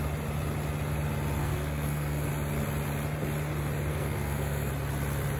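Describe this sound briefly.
Mahindra 575 DI tractor's four-cylinder diesel engine running steadily under heavy load, pulling a fully loaded sugarcane trailer.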